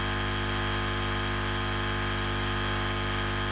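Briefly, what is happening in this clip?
A loud, unchanging hum over a steady hiss, with several fixed pitches held throughout. It is a constant machine or electrical background noise.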